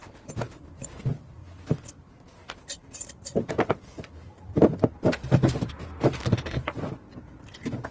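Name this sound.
belt sander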